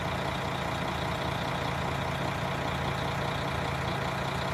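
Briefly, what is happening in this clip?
Diesel multiple-unit railcar engines idling steadily, a constant low hum with no change in pitch or level.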